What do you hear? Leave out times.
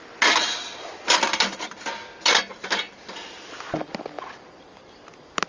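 Folding sheet-metal hobo stove clinking and clattering as it is unfolded and set on a flat stone.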